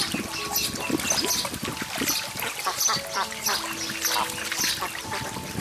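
Several domestic ducks bathing in a shallow pool, with repeated short splashes of water throughout and quacking calls among them.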